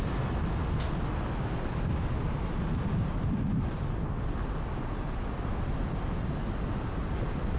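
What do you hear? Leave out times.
Wind buffeting the camera microphone as it moves along with a slow-rolling electric unicycle, over a steady low rumble of tyre and street noise.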